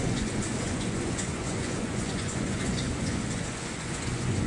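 Steady rain from a thunderstorm, with scattered close drop ticks over a low rumble.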